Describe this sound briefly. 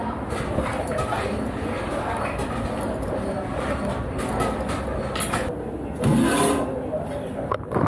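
Indistinct voices talking in the background, with a metal ladle stirring and knocking in a large aluminium pot of biryani rice and broth.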